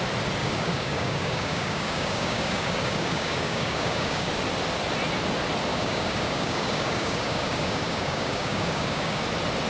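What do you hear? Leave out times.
Distant jet noise from a formation of F-16 Fighting Falcons in flight: a steady rushing sound.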